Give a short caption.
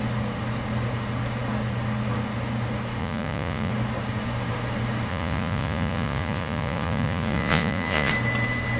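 Microwave oven running with a steady electrical hum while heating soft-plastic lure material before injecting it into the mold.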